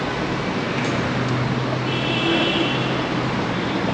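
Road traffic noise: a steady hum of vehicles, with a brief high-pitched tone about two seconds in.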